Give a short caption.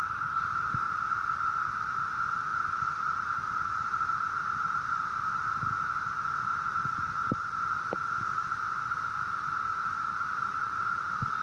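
A dense chorus of Brood II periodical cicadas: one steady, unbroken drone.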